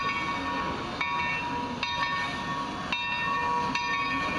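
A 2-8-0 steam locomotive's bell ringing about once a second, each stroke ringing on, over the hiss of steam as the engine moves slowly.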